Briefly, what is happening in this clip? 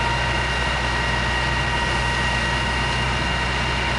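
Fire engines' engines and pumps running steadily: a constant low rumble with a steady high-pitched whine over it.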